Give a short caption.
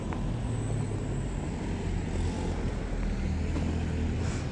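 Steady low rumble of road traffic, with car engines running past.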